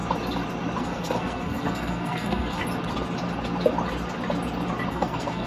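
Water trickling and dripping in small scattered plinks over a steady low hum, as from the water and pump of a turtle tank.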